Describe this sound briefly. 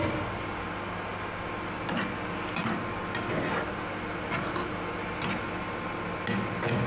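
Metal spatula knocking and scraping against a pan while a chicken and potato curry is stirred, in irregular clinks.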